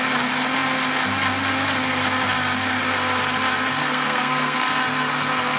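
Electric blender motor running at high speed, blending a jarful of red strawberry drink. It spins up with a short rising whine at the start, holds a steady pitch, then stops abruptly at the end.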